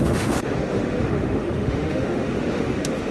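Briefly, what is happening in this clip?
Small waves washing over sand in the shallows, with wind rumbling on the microphone.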